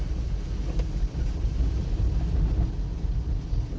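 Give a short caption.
Car driving on a rain-wet street, heard from inside the cabin: a steady low rumble of engine and tyres.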